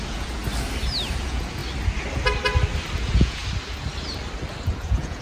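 A car horn giving a short double toot about halfway through, over a steady low street rumble.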